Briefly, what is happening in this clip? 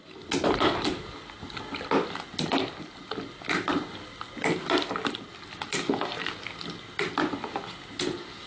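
A spoon stirring sliced turnips in water in a stainless steel pot, knocking and scraping against the pot's side in irregular clicks.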